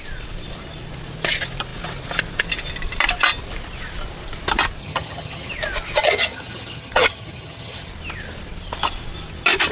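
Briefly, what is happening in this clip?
Cookware and utensils clinking and knocking in scattered sharp strokes, some in quick clusters.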